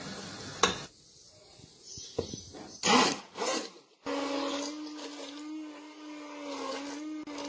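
Soup bubbling in a pot, a sharp click about half a second in, then a few loud knocks and rustles of handling. A little over halfway through, a hand-held immersion blender starts and runs with a steady hum, pureeing the pumpkin soup in the pot.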